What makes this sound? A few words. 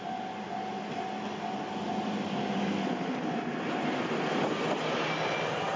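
railroad crossing bell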